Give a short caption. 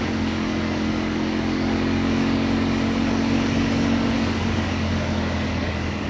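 Aprilia Tuono motorcycle engine heard from on board while riding.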